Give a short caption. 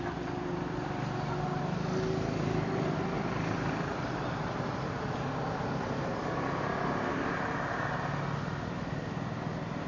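Steady background rumble of road traffic with faint voices.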